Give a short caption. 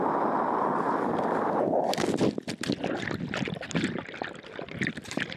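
Wind and water rushing on a kitesurfer's headcam microphone.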